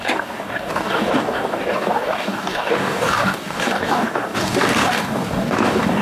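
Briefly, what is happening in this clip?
Wooden canoe paddles dipping and pulling through calm creek water, with splashing and water swishing past the blade and hull.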